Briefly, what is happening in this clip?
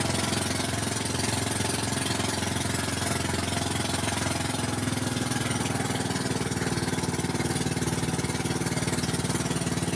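Engine of a motorized outrigger boat (bangka) running steadily under way, a loud unbroken drone.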